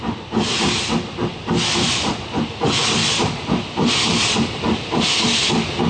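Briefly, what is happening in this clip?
Kitson-built steam tank locomotive working under steam.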